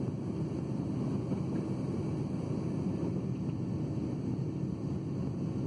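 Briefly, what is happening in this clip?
Inside the cabin of a Boeing 757-200 climbing after takeoff: a steady engine and airflow drone, heavy and low, with a faint steady hum on top.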